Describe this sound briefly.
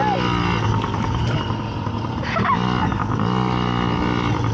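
Small dirt bike engines running and revving up and down repeatedly as the bikes ride laps.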